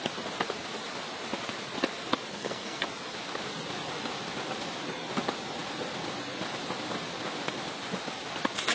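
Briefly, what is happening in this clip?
Steady rain falling, with scattered sharp clicks and taps of a knife cutting food on a wooden chopping board.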